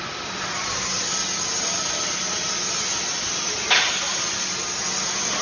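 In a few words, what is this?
homogenizer mixer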